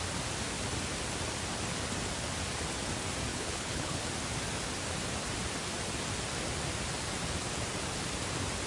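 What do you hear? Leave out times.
Steady, unchanging hiss of static noise at one even level, covering everything else.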